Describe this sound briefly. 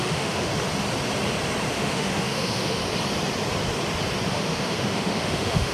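Dangar Falls, a waterfall plunging into its pool, giving a steady, even rushing roar, with a few soft low thumps.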